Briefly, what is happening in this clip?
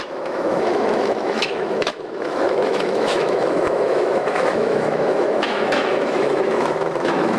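Skateboard wheels rolling over pavement.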